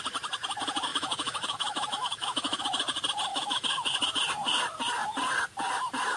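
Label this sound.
waterhen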